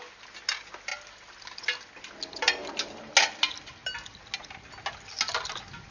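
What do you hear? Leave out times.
Sparse, irregular sharp clicks and taps.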